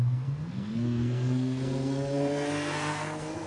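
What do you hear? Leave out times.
2006 BMW 330i's N52 inline-six with a muffler-delete exhaust. A steady low engine hum runs for the first part.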